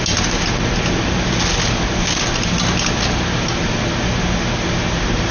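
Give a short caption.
A parrotlet bathing in a plastic water dish: short bursts of light splashing and wing-fluttering come and go.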